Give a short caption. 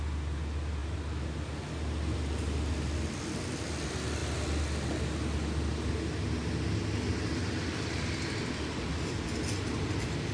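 Passenger coaches of a 15-car express train rolling past on the rails as it leaves the station.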